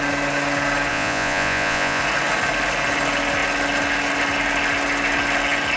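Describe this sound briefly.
Milling machine running with its milling cutter taking a cut across a metal block: a steady machine whir with a humming tone.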